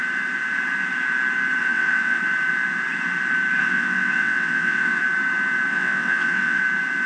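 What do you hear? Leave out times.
Steady hiss from a live nest-cam microphone feed, with a constant high-pitched whine running through it and a faint low rumble that rises and falls.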